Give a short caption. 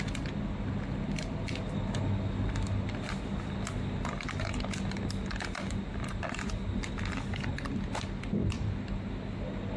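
Sealed foil film pouch crinkling as it is squeezed and turned in the hands, in several bursts of crackling, over a steady low hum.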